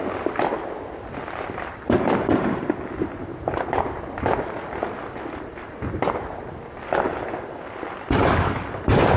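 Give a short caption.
Fireworks display heard from a distance.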